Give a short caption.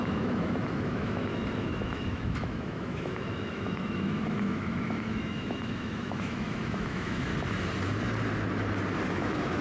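City street ambience: traffic on the road beside the sidewalk, with faint voices and light regular footstep clicks.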